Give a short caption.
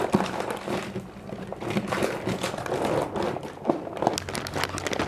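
Plastic snack packets crinkling and crackling continuously as two people press, nuzzle and bite at them with their mouths, trying to tear them open without hands.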